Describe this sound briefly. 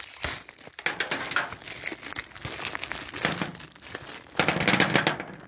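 A plastic bag crinkling and rustling as it is handled, in irregular bursts, with scattered knocks and scrapes.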